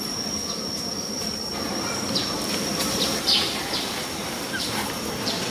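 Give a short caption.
Outdoor ambience with a steady high-pitched insect drone, a single unbroken whine. Short high chirps are scattered through it.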